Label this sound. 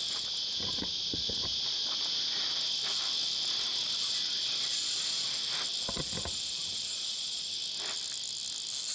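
cicadas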